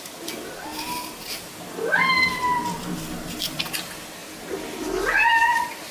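Domestic cat meowing twice: two drawn-out meows about three seconds apart, each rising and then held, the second louder. A few faint clicks fall between them.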